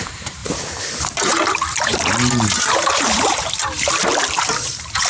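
A shovel chopping and sloshing in an open hole in pond ice, water splashing and slopping in quick irregular strokes as slush and thin new ice are cleared. The splashing starts about half a second in and stops shortly before the end.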